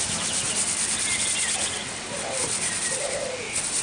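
An insect, likely a bush cricket or grasshopper, chirring in a fast, even run of very high-pitched pulses, about ten a second. Faint bird chirps come and go behind it.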